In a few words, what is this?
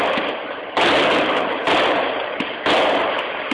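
fireworks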